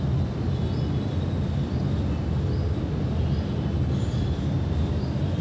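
Steady low background hum, with faint short bird chirps about once a second.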